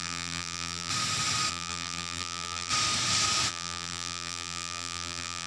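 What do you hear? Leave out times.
Narrow-gauge diesel plantation locomotive hauling rubber-latex tank wagons, approaching and running past: engine running and wheels on the rails, with a steady high whine throughout.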